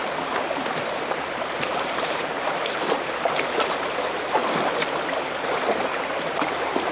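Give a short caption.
Shallow rocky stream flowing steadily over stones, a constant rush and babble of water.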